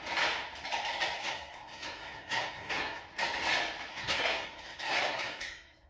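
Hand tools, bolts and metal parts clinking, rattling and scraping in irregular bursts while the upper hood latch is fitted and bolted on, dying away near the end.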